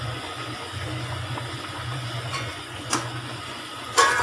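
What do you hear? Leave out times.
A metal spatula stirring yogurt into a thick potato gravy in an aluminium pot.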